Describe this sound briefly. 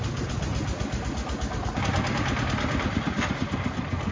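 Three-wheeled công nông dump truck's 33-horsepower diesel engine running as it drives loaded with stone, a fast, even chugging.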